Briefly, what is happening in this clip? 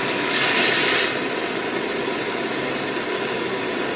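Handheld butane jet torch burning with a steady hiss as its blue flame heats a steel scissor handle.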